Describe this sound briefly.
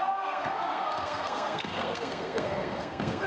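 Basketball bouncing and dribbling on a wooden gym floor amid players' and spectators' shouts, all echoing in a large hall.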